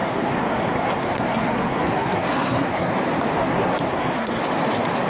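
Steady sizzling and crackling from food cooking over campfire coals, with a few sharp clicks as a spoon strikes the metal pot and cup.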